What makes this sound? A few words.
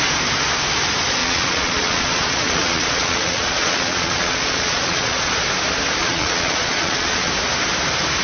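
hiss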